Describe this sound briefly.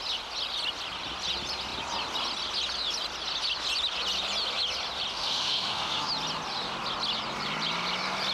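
A flock of sparrows chirping together: a dense, continuous chatter of many short overlapping chirps.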